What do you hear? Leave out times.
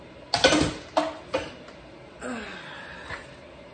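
Irregular sharp clicks and knocks of hand tools and hard plastic chainsaw parts as the saw's housing is worked apart.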